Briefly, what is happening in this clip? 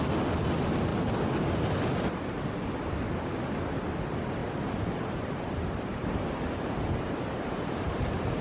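Ocean surf breaking and washing over a rocky shore.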